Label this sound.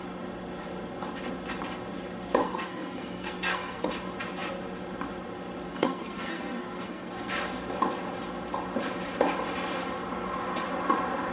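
knocks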